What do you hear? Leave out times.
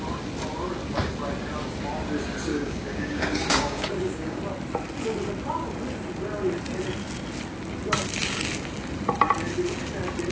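A spatula scraping and tapping in a glass baking dish as a square of baked egg, cheese and biscuit casserole is cut and lifted out onto a plate. Soft scrapes and squelches, with a few sharp clicks.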